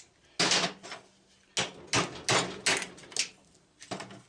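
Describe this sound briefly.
Hammer blows on a barbecue propane regulator to knock its stuck brass fitting loose.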